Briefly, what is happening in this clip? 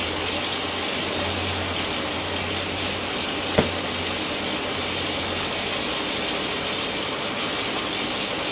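Stacked microwave-oven transformers humming steadily as they drive about 2 kV into an LG plasma display panel.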